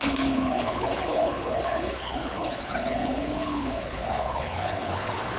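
Several birds calling: a low call that rises and falls, heard twice, over many short high chirps and whistles, with a few sharp clicks near the start.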